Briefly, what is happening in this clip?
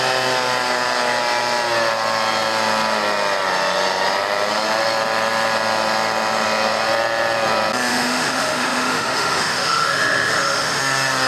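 A gas-powered rotary rescue saw (cut-off saw) running hard and cutting through metal. Its engine note rises and sags again and again as the blade bites and eases off.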